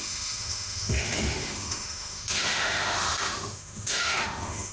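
Boiled black chickpeas and their cooking water sizzling and bubbling in a pan of fried masala while a spatula stirs them. There are a couple of soft knocks about a second in, and the hiss swells twice later on.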